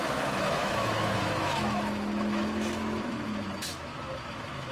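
Lifted Jeep Cherokee on mud tires pulling up a steep muddy slope, its engine working hard with the pitch shifting as it climbs, fading as it moves away. A sharp click about four seconds in.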